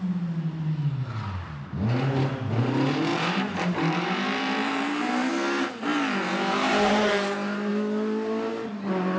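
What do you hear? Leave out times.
Rally cars at full throttle on a tarmac stage.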